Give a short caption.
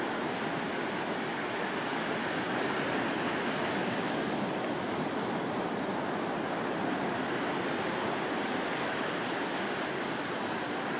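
Ocean surf breaking and washing up the beach.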